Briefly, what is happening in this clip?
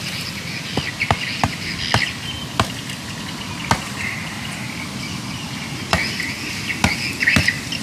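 Water sloshing and splashing in a clay pot as hands stir and scrub inside it, in several bouts.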